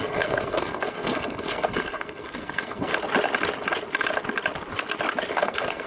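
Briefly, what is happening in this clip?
Mountain bike clattering over a rough dirt track: a fast, steady run of small rattles and knocks from the bike and its tyres jolting over the ground.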